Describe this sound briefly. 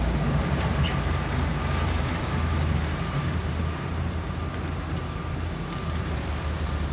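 Diesel engines of excavators working track ballast, running steadily.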